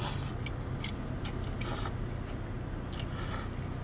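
Flat rice noodles (kwetiau) slurped in from chopsticks and then chewed, with a few short wet bursts, over a steady low vehicle hum inside a car cabin.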